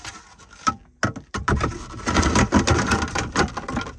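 Plastic interior trim clicking and rattling as it is handled and fitted around the gear shifter: one sharp click about a second in, then a busy run of small clicks and clatter.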